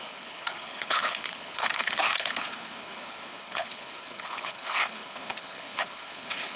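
Light clicks and taps from handling stones and the camera, with a quick run of clicks about two seconds in and single clicks scattered before and after.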